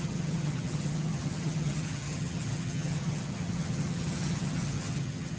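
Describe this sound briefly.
Engine of the vehicle carrying the hunters and dogs, running steadily as it drives through brush. The low note shifts a little now and then, with wind noise on the microphone.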